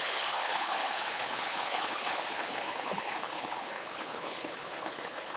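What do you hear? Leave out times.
Food going into hot oil in a wok and frying.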